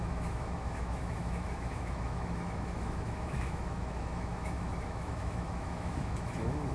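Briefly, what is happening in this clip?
Inside a TRA Puyuma Express (TEMU2000 tilting electric multiple unit) carriage while the train runs: a steady low rumble of wheels and running gear on the track.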